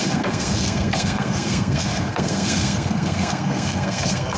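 Fingers mixing and pressing a crumbly coconut and milk-powder dough in a plastic bowl: faint soft rubbing with a few light clicks, over a steady low hum.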